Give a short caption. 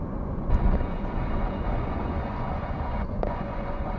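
Car interior road and engine noise recorded by a dashboard camera while driving: a steady low rumble, with scattered sharp clicks and knocks.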